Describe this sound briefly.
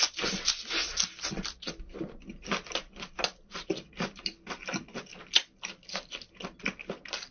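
Close-miked chewing of raw squid and vegetables: wet, sticky mouth clicks and smacks with crunchy bites.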